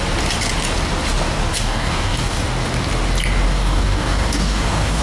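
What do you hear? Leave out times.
Mustard-green leaves and crisp bánh xèo crepe handled and wrapped by hand: leaves rustling, with scattered sharp crackles.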